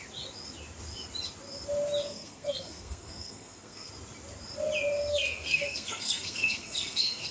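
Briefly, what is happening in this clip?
Dawn birdsong.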